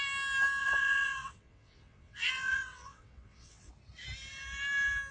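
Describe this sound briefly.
Ginger tabby cat meowing over and over.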